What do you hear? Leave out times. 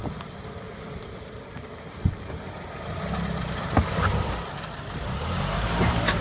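2000 Toyota RAV4's four-cylinder engine running at low revs as it crawls over a rooty dirt trail, getting louder as it comes close and passes. A few sharp cracks and knocks sound over it.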